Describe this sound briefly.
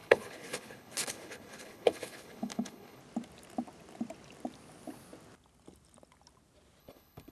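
Hands handling a plastic jerrycan and a trap pot among dry crop stubble: rustling of straw with a few sharp knocks.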